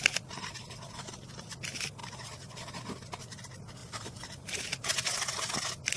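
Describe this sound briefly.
Paintbrush bristles scrubbing paint onto a cardboard base: a long run of short, irregular scratchy strokes.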